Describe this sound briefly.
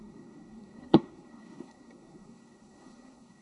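Aerial fireworks shells going off.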